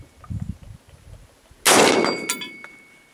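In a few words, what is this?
rifle and steel target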